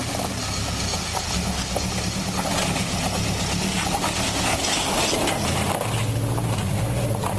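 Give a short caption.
Subaru wagon's flat-four engine running at low revs under load as it crawls over a rock ledge, with mechanical rattling and clanking from the vehicle.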